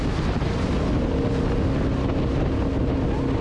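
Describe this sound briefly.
Jet boat running fast on a river, its engine and water jet mixed with rushing water and heavy wind buffeting the microphone.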